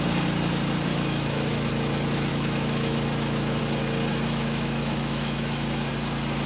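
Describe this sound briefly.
Gasoline engine of a portable bandsaw sawmill running steadily under load while the band blade cuts lengthwise through a log.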